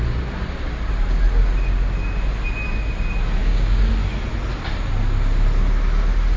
Fuxing Road, Shanghai - walking on the Road
Walking on the street, Traffic Sound, Binaural recording, Zoom H6+ Soundman OKM II